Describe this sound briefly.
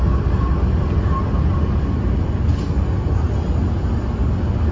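Freight train rolling past on the rails: a steady low rumble of wagons.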